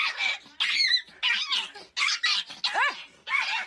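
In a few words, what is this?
dog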